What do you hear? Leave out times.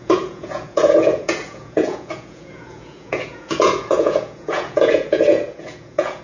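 A spoon scraping and knocking against the inside of a stainless steel pot as pasta is scooped out, giving repeated short metallic clanks that ring briefly.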